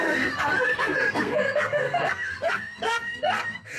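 Loud, rapid human laughter in short repeated bursts, some rising in pitch, mixed with a voice.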